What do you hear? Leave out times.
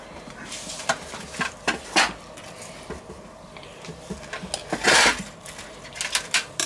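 Poultry shears cutting into a roasted rooster: irregular snips and sharp metal clicks, some as the shears knock against the stainless steel roasting pan.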